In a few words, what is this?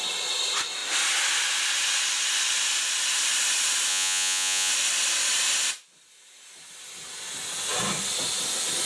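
steam locomotive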